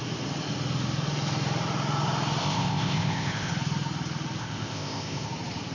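A motor vehicle, likely a motorbike, passing by: its low engine hum grows louder to a peak a little past two and a half seconds in and then fades away.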